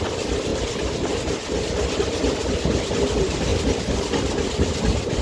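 Express train coach running at high speed, about 130 km/h: a steady rumble of wheels on rail heard from inside the coach.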